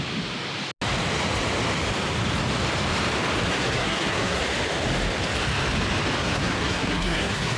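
Steady rushing of wind and waves breaking on a beach, loud and unbroken. About half a second in it cuts out for an instant, then resumes.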